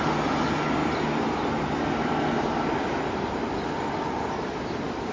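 Jet engines of an Airbus A319 climbing away after takeoff: a steady rushing noise with a faint whine, slowly fading as the aircraft moves off.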